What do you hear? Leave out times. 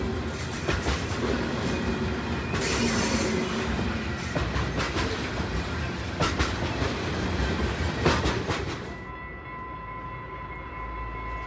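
A train passing close by, its wheels clattering over the rail joints.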